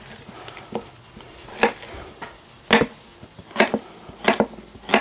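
Chef's knife chopping vegetables on a bamboo cutting board: single sharp knocks of the blade against the board, roughly one a second, the first one faint.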